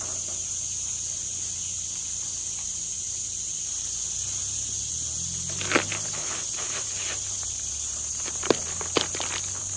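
Steady high-pitched chirring of insects. A few short cracks come as a watermelon's rind and flesh are pried apart by hand, one about five and a half seconds in and two more near the end.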